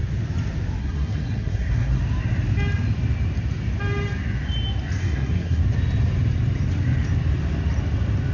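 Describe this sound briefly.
Street ambience: a steady low rumble of passing traffic and motorbikes.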